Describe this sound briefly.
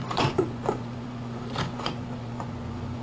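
Plastic clicks and clacks from a Mattel monster-truck toy as its orange lever and moving parts are worked by hand, coming irregularly, sometimes in quick clusters, over a steady low hum.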